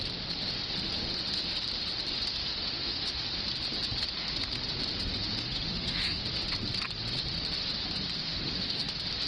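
Heavy rain pouring down: a steady, dense hiss with a low rumble beneath it.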